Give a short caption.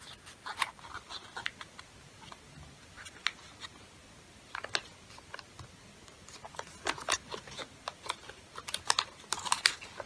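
A folded sheet of origami paper being handled and creased by fingers: soft crinkling and sharp little clicks in irregular clusters.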